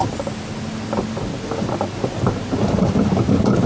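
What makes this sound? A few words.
aircraft engine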